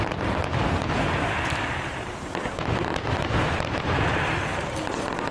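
Aerial fireworks shells bursting: an irregular run of sharp bangs and crackling reports, coming thicker in the second half.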